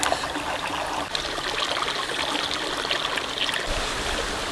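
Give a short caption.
Small stream running and trickling over rocks, a steady even rush.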